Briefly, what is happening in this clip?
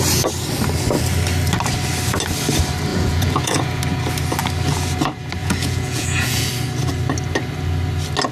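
Irregular metallic clinks and knocks of hand tools working on fittings in a sailboat's engine compartment, over a steady low hum.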